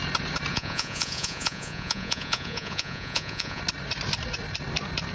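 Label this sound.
wrench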